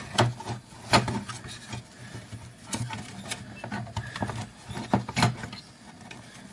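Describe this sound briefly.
Irregular plastic clicks, taps and rubbing as a timing light's circuit board and red plastic housing are handled and fitted together, over a low steady hum.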